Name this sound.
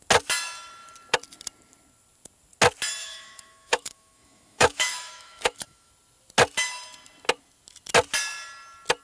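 rifle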